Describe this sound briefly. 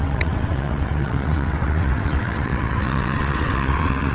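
Road traffic noise from a street.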